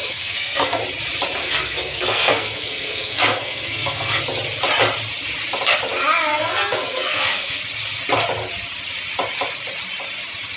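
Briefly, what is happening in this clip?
Sliced onions and green chillies sizzling as they fry in oil in a kadai, while a spatula stirs them with irregular knocks and scrapes against the pan.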